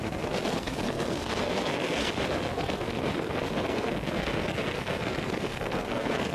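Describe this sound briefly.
Wind rushing over the microphone of a camera carried by a paraglider pilot in flight, a steady buffeting noise.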